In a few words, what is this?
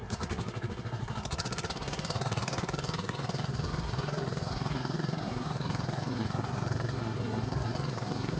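boat engine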